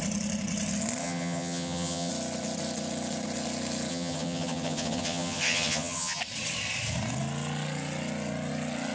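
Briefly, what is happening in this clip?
Supercharged V8 of a Camaro ZL1 on a drag-strip pass. A loud steady engine sound comes first.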